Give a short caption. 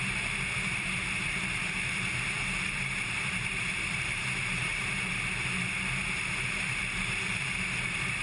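Cessna 182 in flight: a steady, loud drone of the piston engine and propeller, unchanging throughout, mixed with airflow noise.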